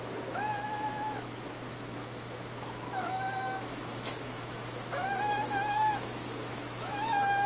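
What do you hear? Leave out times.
Newborn Scottish Terrier puppies crying.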